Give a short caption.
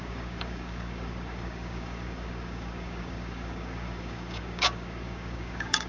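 Small clicks and taps as a wooden dowel presses and flattens wet, glue-soaked sinew along the wooden back of an Osage orange bow, over a steady low electrical hum.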